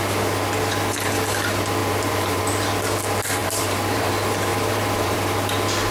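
Steady low hum with a few faint clicks and smacks from a person signing silently: hands touching and lips moving without voice.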